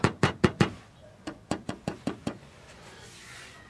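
Fingertip tapping on the glass dial face of a console set, showing that it is glass: two quick runs of about six light taps each.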